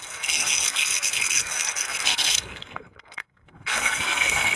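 Angle grinder grinding a steel plate for a brake caliper bracket, a harsh steady metal-grinding noise that breaks off about two and a half seconds in and starts again about a second later.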